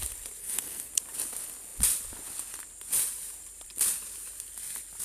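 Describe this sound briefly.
Machete slashing through dense resam fern and undergrowth.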